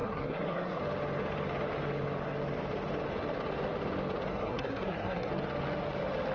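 UH-60 Black Hawk helicopter flying low and slow close by: steady rotor noise from its twin turbine engines, with a steady whine above it.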